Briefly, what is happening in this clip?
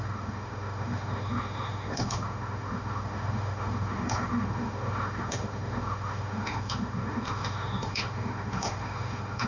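Computer mouse clicking now and then: about a dozen short, sharp clicks at irregular spacing, a couple of them quick doubles, over a faint steady hum.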